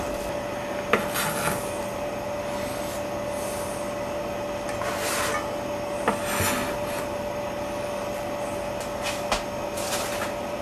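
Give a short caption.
Knife cutting fresh mint leaves on a cutting board: scattered sharp taps.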